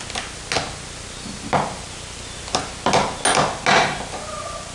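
Scattered sharp metallic clicks of a wrench working a self-locking nut and washer tight. The clicks are sparse at first and come closer together and louder in the second half.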